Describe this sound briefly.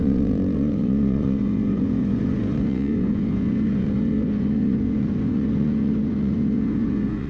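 Snowbike's dirt-bike engine running under load while riding up a snowy trail. Its pitch dips and climbs back several times as the throttle is eased and reapplied.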